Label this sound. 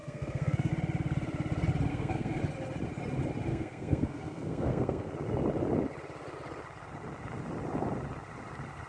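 motorcycle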